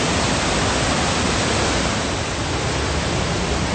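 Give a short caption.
Mountain stream rushing over bedrock in cascades.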